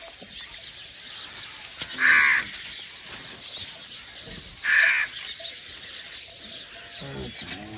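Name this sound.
crow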